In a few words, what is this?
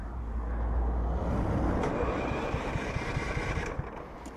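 kart engine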